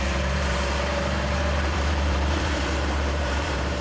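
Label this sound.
diesel engine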